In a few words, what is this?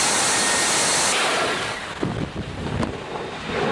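jet engine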